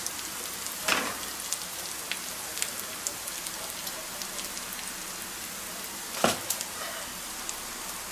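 Hot fat in a cast-iron pan sizzling softly with a steady fine crackle. Two short louder noises come about half a second in and about two-thirds of the way through.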